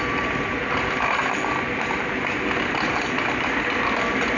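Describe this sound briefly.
MI2N double-deck electric train standing at the platform, its onboard equipment giving a steady mechanical hum with a faint held whine and a few brief knocks.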